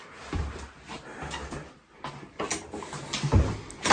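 Irregular soft thuds and light knocks in a small, bare room: footsteps on an old wooden floor and the handling of a wooden door, with the loudest thud near the end.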